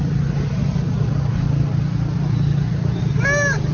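A macaque gives one short cry, a brief call that rises and falls in pitch, about three and a half seconds in. A steady low hum runs underneath.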